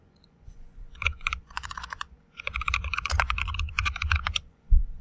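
Typing on a computer keyboard: a quick run of keystrokes, then a single heavier thump near the end.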